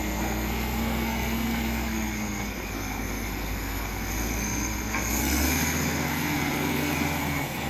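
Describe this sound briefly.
Heavy diesel engine of earthmoving or logging machinery running under load, its note rising and falling repeatedly as it is revved and eased off.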